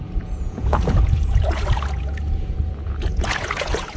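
Water splashing with scattered knocks as a common carp, shot with a bowfishing arrow, is hauled in on the line alongside the kayak. Bursts of splashing come about a second in and again near the end, over a steady low rumble.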